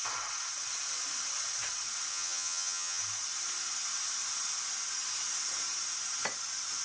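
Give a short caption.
A pot of stewed beans sizzling steadily on the stove, with a metal spoon stirring and now and then clicking against the pot.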